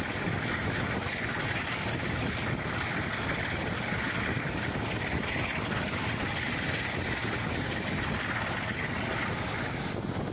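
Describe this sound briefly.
Class 45 'Peak' diesel locomotive's Sulzer twin-bank engine working hard under power (a 'thrash'), heard from an open carriage window behind it with heavy wind buffeting the microphone. The noise is steady and loud throughout.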